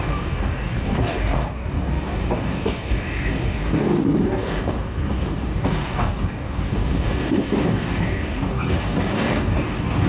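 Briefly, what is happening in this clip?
A freight train's box wagons rolling past over pointwork. Wheels clatter on the rail joints, with several louder squeals and clanks.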